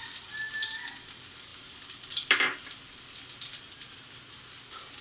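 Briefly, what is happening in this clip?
Chopped garlic sizzling gently in hot oil in a wok, a faint steady crackle.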